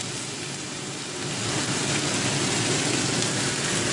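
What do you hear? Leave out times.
Sliced green bell pepper sizzling and frying in oil in a stainless steel wok, stirred and turned with a spatula scraping against the pan.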